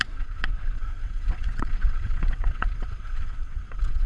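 Wind rumbling on an action camera's microphone as an Airborne Hobgoblin 29er mountain bike rolls down a rocky trail, with scattered sharp clicks and rattles from the bike jolting over rocks.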